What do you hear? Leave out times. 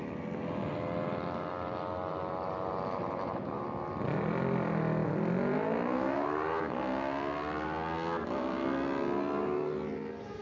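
Racing superbike engines revving hard on track.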